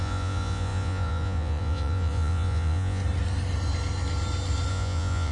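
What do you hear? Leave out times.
Union Pacific diesel-electric locomotives (GE AC4400CW, EMD SD70M and GE ES44AC units) running on a heavy manifest train struggling upgrade.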